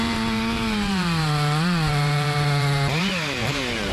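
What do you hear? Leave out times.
Stihl two-stroke chainsaw cutting through a eucalyptus stem.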